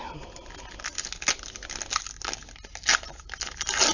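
Foil trading-card pack wrappers crinkling in the hands and a pack being torn open, a dense run of sharp crackles.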